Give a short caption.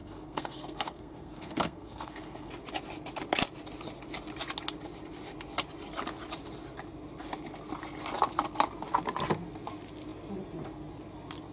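Scissors snipping at a cardboard toy box.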